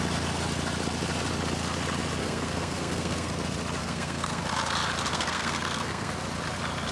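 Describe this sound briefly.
Steady running of construction engines: a small vibratory plate compactor working the fresh asphalt alongside the diesel engine of an XCMG asphalt paver.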